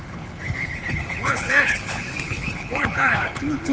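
Men's voices calling out in short rising-and-falling shouts, twice, over a thin steady high tone that stops about three seconds in.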